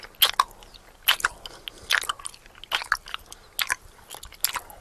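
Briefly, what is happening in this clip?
Bubble gum chewed close to the microphone: irregular sticky mouth smacks and clicks.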